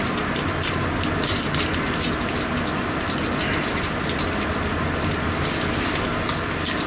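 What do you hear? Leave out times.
Hands handling a small folding metal pocket stove and crinkling and tearing open a packet: a quick, irregular run of sharp crackles and clicks.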